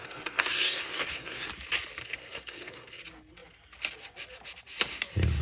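Fingers rubbing and smoothing the paper pages of an old book while a page is folded down and creased: a soft rustle with a few light crackles.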